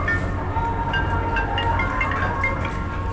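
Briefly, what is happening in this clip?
A run of short, high chiming notes at changing pitches, over a low steady hum.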